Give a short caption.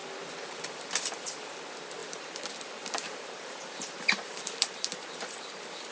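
Small parts of a 1:6 scale M82A1 model rifle clicking and tapping as they are handled and set down on a wooden table.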